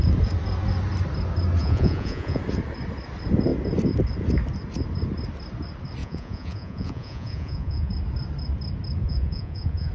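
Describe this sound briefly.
An insect chirring steadily in fast, even pulses, with runs of quick, crisp scissor snips cutting wet hair.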